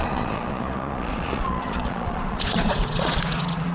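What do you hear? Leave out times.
A small bass is let go over the side of the boat and hits the water with a brief splash.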